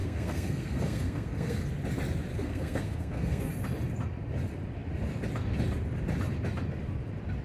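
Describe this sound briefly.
Norfolk Southern freight train rolling past: the cars' wheels clicking steadily over the rails above a continuous low rumble.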